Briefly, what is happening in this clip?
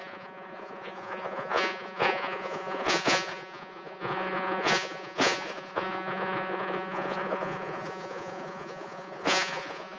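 Aerial firework shells bursting overhead.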